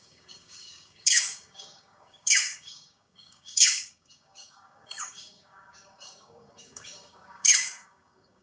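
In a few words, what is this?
animal call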